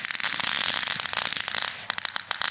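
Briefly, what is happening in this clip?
Ground fountain firework spraying sparks: a steady hiss packed with rapid, dense crackling pops.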